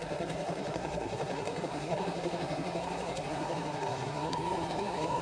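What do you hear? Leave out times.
Computerized electric sewing machine running steadily at speed, straight-stitching a seam through a layer of fashion fabric over a lining.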